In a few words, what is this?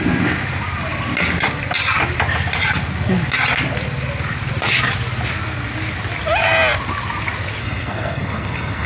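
wok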